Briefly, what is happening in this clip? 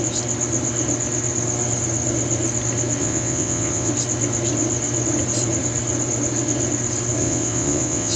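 Crickets trilling steadily in one high, continuous pulsing note, over a steady low hum.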